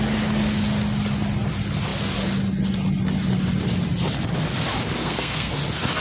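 Cabin noise inside a moving GAZelle Next minibus: steady engine and road rumble, with an engine hum that sinks a little in pitch and fades about four seconds in. Scuffs from the phone rubbing against passengers' coats.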